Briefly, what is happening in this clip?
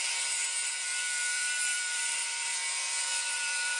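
Handheld cordless power tool running at a steady speed, cutting and rasping into the wooden door frame.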